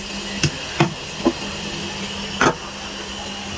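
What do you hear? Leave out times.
About six separate short metal knocks and clinks as a steel saucepan is set down and shifted on a gas stove's iron pan grate.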